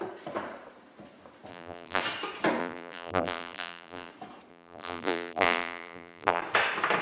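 Irregular metal clanks and rattles as the end of a garage door's TorqueMaster spring tube is handled and seated in its steel end bracket by hand: about a dozen knocks, the loudest near the end.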